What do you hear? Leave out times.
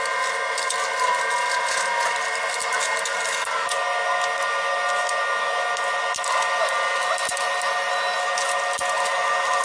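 Scattered sharp clicks and small scratches of rusty barbed wire being handled and worked with pliers, over a steady hum of several held tones.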